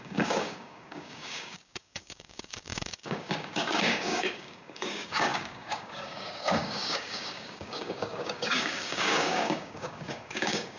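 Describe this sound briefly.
Cardboard camera box being handled.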